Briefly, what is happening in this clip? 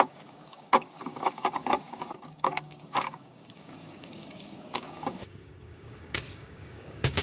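Metal parts of an old angle grinder being scrubbed with a stiff brush in a tub of soapy water, with repeated scratchy brushing and sharp knocks and clinks of the metal parts against the tub.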